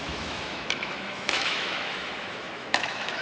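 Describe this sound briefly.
Ice hockey play in an echoing rink: three sharp clacks of sticks on the puck and ice.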